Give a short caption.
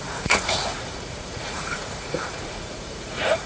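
A few faint clicks and rustles from handling a spinning rod and reel.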